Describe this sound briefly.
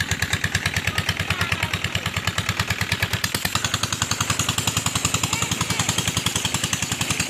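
A 16 hp single-cylinder Peter diesel engine running steadily with an even, rapid firing beat, belt-driving a tubewell water pump under load.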